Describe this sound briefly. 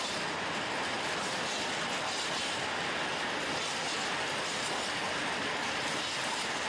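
Freight train of open coal wagons rolling past at close range: a steady, loud rumble of steel wheels on rails, with scattered clicks as the wheels pass over joints.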